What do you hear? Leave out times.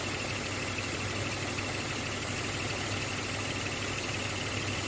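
Scania P380 truck's six-cylinder diesel engine idling steadily.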